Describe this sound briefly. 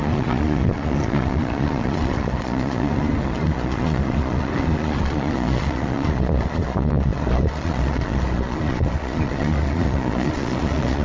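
English Electric diesel locomotive powering up and passing close by.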